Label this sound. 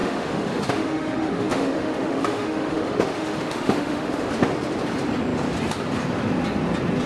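forging hammer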